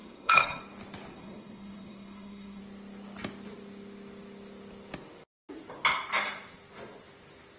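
A metal spoon clinking and scraping against a ceramic plate as sauce is spread over flatbread: one sharp ringing clink about half a second in, a few light taps, then two more clinks about six seconds in. A steady low hum runs underneath until about five seconds in.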